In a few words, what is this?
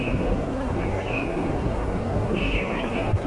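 bird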